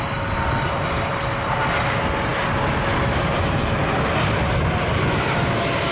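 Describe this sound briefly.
Jet airliner flying past close by on its landing approach.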